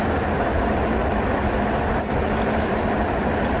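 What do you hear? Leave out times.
Steady low rumbling background noise with a faint hiss, unchanging throughout and with no distinct events.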